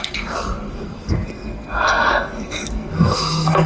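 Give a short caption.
Steel drift clicking and scraping against the holes of a threaded locking collar in an Archdale milling machine's spindle head as it is levered round by hand, in irregular short taps: the oiled collar is being unwound to free the spindle.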